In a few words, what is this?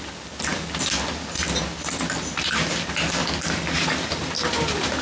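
eating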